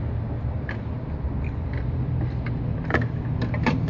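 Steady low background hum, with a few short sharp clicks, two of them near the end.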